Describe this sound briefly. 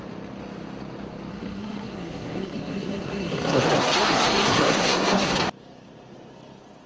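Tow Vac tow-behind vacuum sweeper running, its engine and blower growing louder as it comes on.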